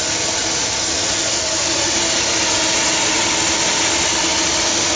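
Steady hiss of steam from a small vertical steam boiler under pressure, with a faint steady tone underneath.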